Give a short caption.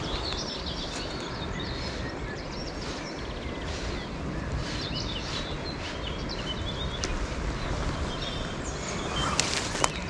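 Outdoor riverside ambience: a steady background rush with small birds chirping now and then.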